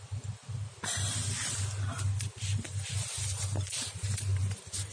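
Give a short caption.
Handling noise from a phone being moved about.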